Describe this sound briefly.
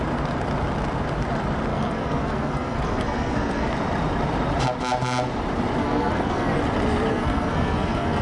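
Convoy of heavy lorries rolling slowly past, diesel engines running steadily.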